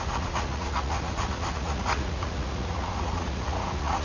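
Pencil drawing on stretched canvas: faint, short scratchy strokes, several a second.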